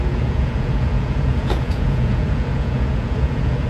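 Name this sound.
background rumble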